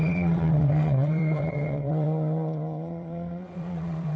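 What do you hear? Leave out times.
Rally cars' engines at full throttle in a run of edited passes. Each engine revs up and drops back again and again through gear changes.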